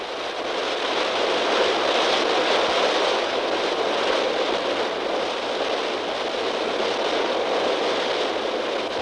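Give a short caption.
Broken ice and water grinding and rushing along the steel hull of a nuclear icebreaker forcing its way through Arctic pack ice.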